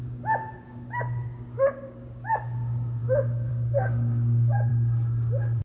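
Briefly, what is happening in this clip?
A Halden hound baying in the distance while running a fox track.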